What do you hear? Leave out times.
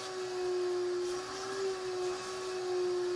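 Shop vacuum running with a steady whine.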